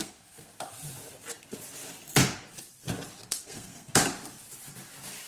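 Cardboard shipping box being opened by hand: packing tape pulled loose and the flaps pried open, a run of crackles and scrapes with two louder tearing sounds about halfway through.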